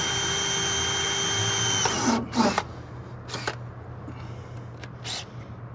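DeWalt cordless drill running at a steady pitch while it drills a pilot hole up into the travel trailer's frame. The whine stops about one and a half seconds in and is followed by a few short knocks and rattles.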